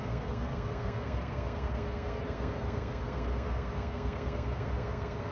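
Steady cockpit noise of a business jet on approach with the landing gear down: a constant rumble of airflow and engine with a faint steady hum. A brief click sounds at the very start.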